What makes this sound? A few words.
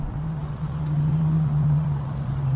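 cricket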